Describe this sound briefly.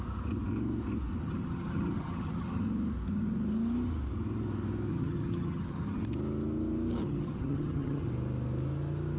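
Can-Am ATV engine running under load, heard close up from the handlebars as the quad drives through a flooded creek.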